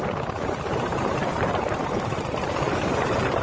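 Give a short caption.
Motorboat engine running steadily at speed, with water rushing and splashing past the hull.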